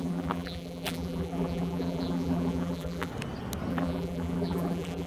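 Outdoor background: a low, uneven rumble with scattered short bird chirps and a few faint clicks.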